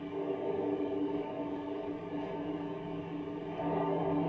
Lithuania, Ginuciai, watchtower
contact microphones on the mobile tower/watchtower
13 October 2013, 14:20